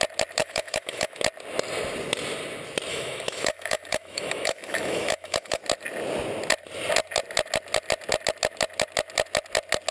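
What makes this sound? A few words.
paintball marker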